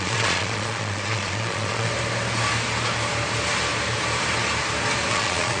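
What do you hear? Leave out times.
Bucket truck engine idling with a steady low hum.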